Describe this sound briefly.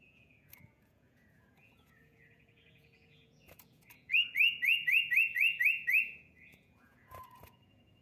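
Common iora (cipoh) singing in a cage.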